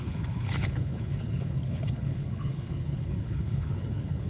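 Steady low rumble, with a short sharp click about three-quarters of a second in.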